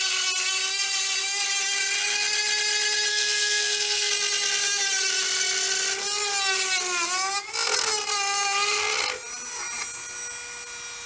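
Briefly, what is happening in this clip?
Dremel rotary tool whining at high speed as it cuts a round hole through a plastic tractor dash panel.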